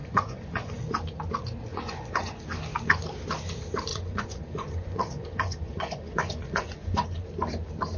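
Shepherd Boxer mix licking a treat out of a small paper cup, a run of wet lapping and smacking tongue strokes at about three a second.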